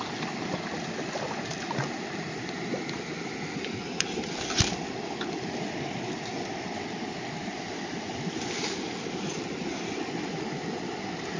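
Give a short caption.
River water flowing steadily, a continuous rushing.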